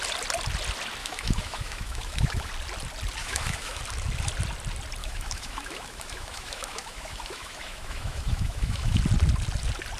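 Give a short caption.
Small waves lapping and trickling over a flat rock shoreline: a steady splashing hiss of water.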